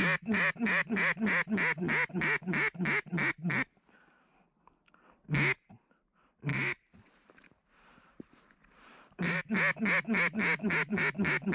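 Duck call blown close by, giving mallard hen quacks in quick runs of about three a second: about a dozen, then two single quacks, then another run of about ten near the end.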